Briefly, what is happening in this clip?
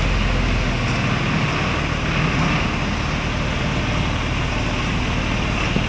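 Porsche 911 Carrera 4's flat-six engine idling, Sharkwerks-tuned.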